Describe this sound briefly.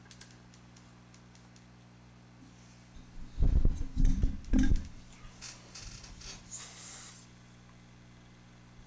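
Computer mouse clicks and keyboard taps at a desk.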